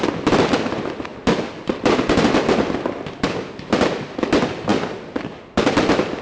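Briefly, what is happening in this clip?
Aerial fireworks display: one bang opens, a few scattered bangs follow.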